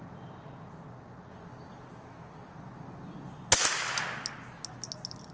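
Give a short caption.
Four single shots from a Glenfield Marlin Model 75C semi-automatic .22 Long Rifle carbine firing CCI standard velocity ammunition. They are slow, aimed shots.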